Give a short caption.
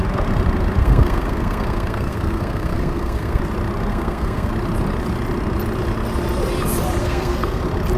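Traffic and road noise heard while riding a Citi Bike through city streets.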